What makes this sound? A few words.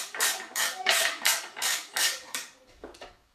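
ratchet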